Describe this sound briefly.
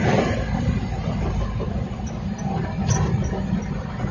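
Dump truck loaded with fill soil, heard from inside its cab while driving: the engine runs steadily under road noise.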